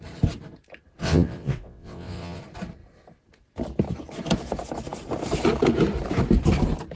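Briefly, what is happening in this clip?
Handling noise from a cardboard Advent calendar being moved about.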